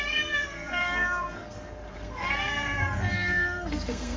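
Domestic cats meowing three times, the last meow longer and falling in pitch at the end: begging for the opened tuna they take for their own food.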